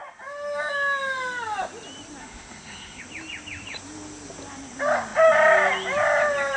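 A rooster crowing twice, about four seconds apart, the second crow louder, each falling in pitch at the end. Faint quick bird chirps come between the crows.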